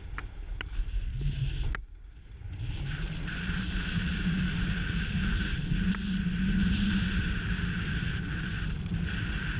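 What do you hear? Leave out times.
Snowboard sliding and carving on groomed snow: the board's edge scraping with a steady hiss, with wind buffeting the camera's microphone.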